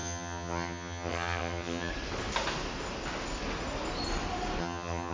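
Car production line with industrial robots working in a body cell: a steady machinery din with a faint high whine, a burst of hiss about a second in and a sharp click near the middle.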